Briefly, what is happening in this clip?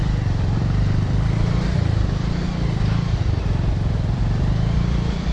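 Motorcycle engine running as the bike rides slowly over a slushy, muddy snow track.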